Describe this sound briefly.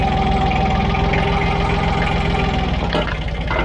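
Small Yanmar F17d diesel tractor engine running steadily at idle.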